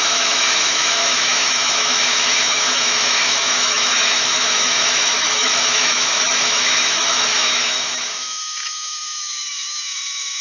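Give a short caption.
Small benchtop bandsaw running steadily, its blade cutting a metal wrench blank.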